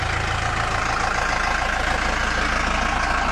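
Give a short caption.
Massey Ferguson 2435 tractor's diesel engine idling steadily.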